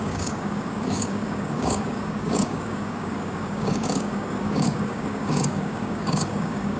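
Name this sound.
scissors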